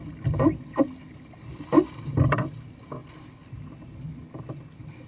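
Lake water slapping and splashing against the upturned hull of a capsized jet ski, with several sharp splashes in the first three seconds.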